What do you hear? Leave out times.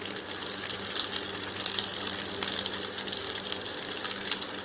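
Oil sizzling and crackling on a banana leaf in a hot frying pan as it is spread over the leaf with a spoon, a steady hiss full of small pops.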